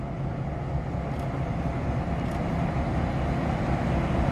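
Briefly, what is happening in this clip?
Vintage diesel locomotives running close by with a heavy low drone.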